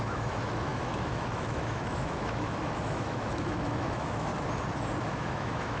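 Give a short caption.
Steady low outdoor rumble beside a road, with faint, short, high bird chirps now and then.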